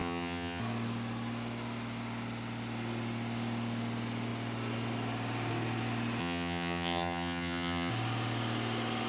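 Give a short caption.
Diesel engine of a single-drum road roller running steadily as the roller travels over the road bed, a constant low engine hum throughout.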